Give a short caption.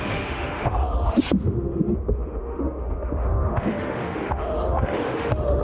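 Whitewater rapids rushing and splashing around a kayak, with waves washing over the bow deck.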